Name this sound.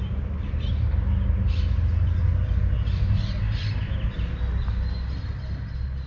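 birds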